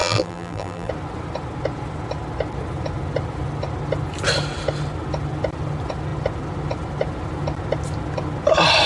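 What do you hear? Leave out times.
A tearful man's breathing in the quiet.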